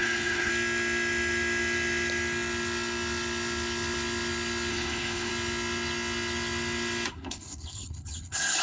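Air-conditioner condenser compressor humming steadily on mains power, a fixed electrical drone with several pitches, which cuts off suddenly about seven seconds in. A loud burst of rushing noise follows near the end.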